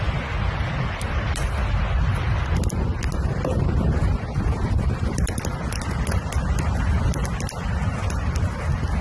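Wood campfire crackling with sharp, irregular pops over a steady low rumble of the fire.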